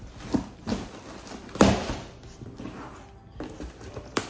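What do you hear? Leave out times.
Scissors cutting open a cardboard box, slicing the packing tape while the cardboard flaps scrape and rustle in a run of sharp bursts.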